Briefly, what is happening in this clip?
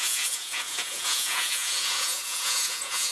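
Can of compressed air (air duster) spraying through its straw nozzle, blowing dust and lint out of a sewing machine's bobbin area.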